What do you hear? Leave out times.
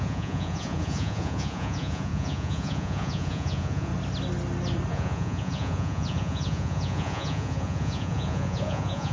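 Steady low hum, with many short high chirps scattered throughout.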